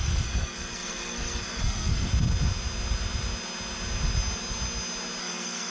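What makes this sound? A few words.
drone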